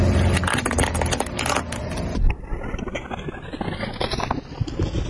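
A car tyre rolling over and crushing small plastic toys and candy: a run of sharp cracks and crunches over the car's engine running.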